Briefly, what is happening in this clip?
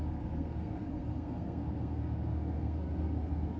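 Airbus A380 cabin noise in flight: a steady low rumble of the jet engines and rushing airflow, heard from inside the cabin.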